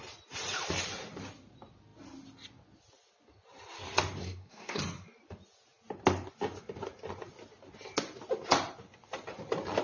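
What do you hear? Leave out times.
Cardboard headphone box being opened by hand: seals slit with a blade.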